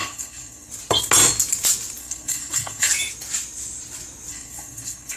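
Kitchen clatter: dishes and utensils knocked and handled, a series of sharp clinks and knocks, loudest about a second in.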